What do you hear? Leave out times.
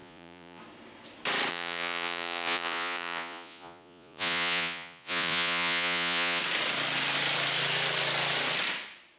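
Impact wrench hammering bolts tight through steel plates on a car's body. It comes in bursts.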